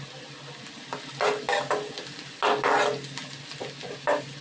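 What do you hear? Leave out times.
Chopped onions sizzling in hot oil in an aluminium kadai, with a spoon scraping and knocking against the pan in two long spells of quick stirring strokes and a few single knocks between them.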